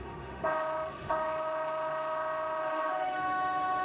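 A horn blowing a short blast and then a long, steady one.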